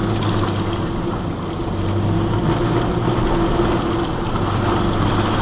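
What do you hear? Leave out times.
A 2010 Toyota FJ Cruiser's 4.0-litre V6 running steadily at crawling speed, heard from inside the cabin, with water swishing under the truck as it drives out of a shallow pond.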